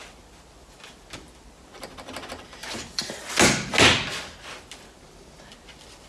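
A steel ruler and marker working on a galvanized steel sheet while the fold line is marked: faint ticks and light scraping, then two sharp clacks about half a second apart, a little under three and a half seconds in.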